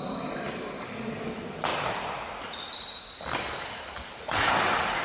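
Badminton rackets striking a shuttlecock during a rally, three sharp hits about a second apart, each echoing in the large hall. There are also two short high squeaks.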